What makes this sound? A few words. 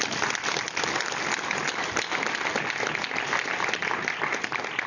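audience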